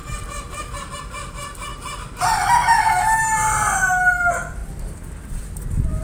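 A rooster crows loudly for about two seconds, starting a little over two seconds in, its pitch falling toward the end. Before it, a fainter, higher drawn-out call carries on.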